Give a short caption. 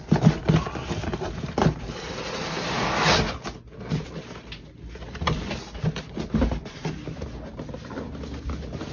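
Cardboard boxes being handled: a boxed espresso maker scraping, bumping and knocking against the walls of its cardboard shipping carton as it is worked loose and lifted out.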